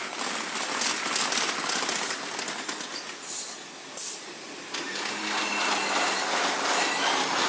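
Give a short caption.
Kintetsu electric train on the far tracks: a rising rush of running noise with rattling.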